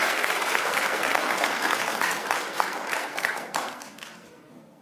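Audience applauding, many hands clapping, then dying away about four seconds in.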